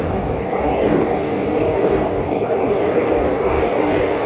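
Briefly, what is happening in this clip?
Seoul Subway Line 2 train running, heard from inside the passenger car: a loud, steady rumble of wheels on rail with a hum, and a few faint clicks.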